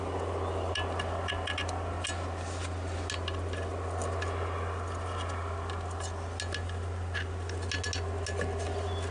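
Light clicks and taps of small plastic and metal parts being handled and pushed into place in a chainsaw's oil pump recess, in a few scattered clusters, over a steady low hum.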